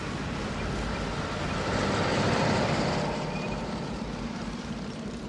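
A convoy of heavy vehicles, including a loader tractor and a lifted pickup truck, driving past with engines running. The noise swells to its loudest about two and a half seconds in, then gradually fades.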